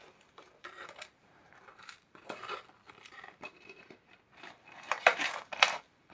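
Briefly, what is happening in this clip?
Pieces of khoya barfi being picked up and broken apart by hand in a large metal bowl.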